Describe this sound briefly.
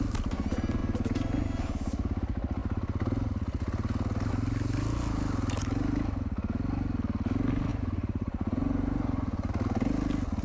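A 450 cc four-stroke enduro motorcycle engine running under load on a rocky trail climb. The revs rise and fall over and over as the throttle is worked.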